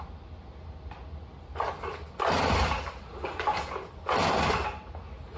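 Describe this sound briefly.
Recoil starter of a Stihl cutoff saw being pulled again and again, about ten rasping pulls in two runs with a short pause between, the two-stroke engine not catching between them.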